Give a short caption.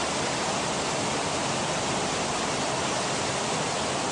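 Small waterfall cascading over rocks in a mountain stream: a steady, even rush of falling water.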